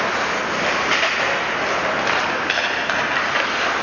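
Ice hockey play: skates scraping on the ice under a steady wash of rink noise, with several sharp knocks of sticks and puck.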